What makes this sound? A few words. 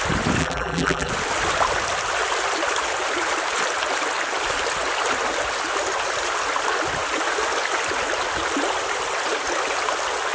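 stream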